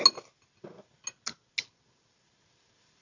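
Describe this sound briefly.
Close-up eating sounds: wooden chopsticks clicking against a small glass rice bowl, mixed with the mouth noises of chewing fried pork.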